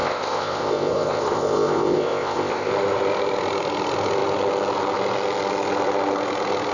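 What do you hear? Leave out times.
Hughes 369E (MD 500E) helicopter hovering low overhead: the steady whine of its Allison 250 turboshaft and the buzz of its five-bladed main rotor.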